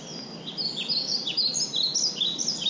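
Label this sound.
bird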